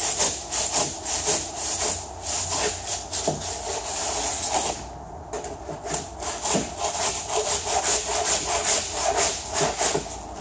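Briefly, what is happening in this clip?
Wood handsaw cutting through set two-part polyurethane foam, rough-shaping it with repeated back-and-forth strokes.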